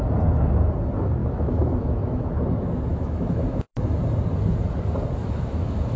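A steady low rumble with no distinct blasts, which cuts out completely for a moment about four seconds in.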